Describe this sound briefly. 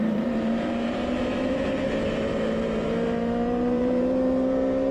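Honda CBR650R's inline-four engine at racing revs, heard on board.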